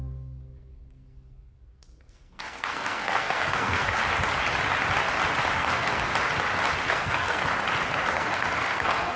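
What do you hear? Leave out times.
The last chord of a piano and chamber orchestra dies away in the hall's reverberation.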